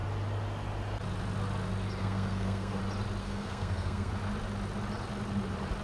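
Brabus 650's 4.0-litre biturbo V8 idling steadily, a deep low hum whose tone shifts about a second in.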